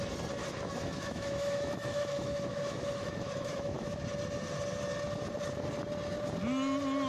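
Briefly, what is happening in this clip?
Ride inside a moving three-wheeled city safari rickshaw: steady running and road noise with a constant whine.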